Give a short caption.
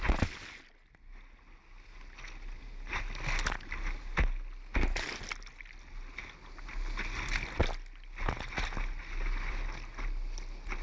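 Big-water whitewater rapids rushing around a kayak, with waves and paddle strokes splashing over the boat and onto the deck-mounted camera again and again.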